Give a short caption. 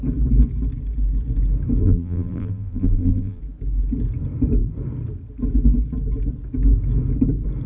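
A sculling shell under way, heard from its deck.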